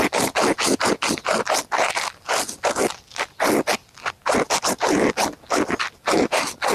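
Shoe soles scuffing and scraping on asphalt during quick shuffling dance steps: short, irregular scrapes, several a second.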